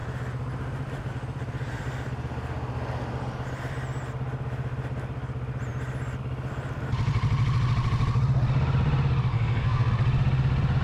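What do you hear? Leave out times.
Kawasaki Z650RS parallel-twin motorcycle engine running while under way, a steady low drone with road noise.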